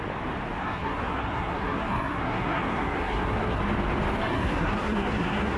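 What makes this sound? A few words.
vehicle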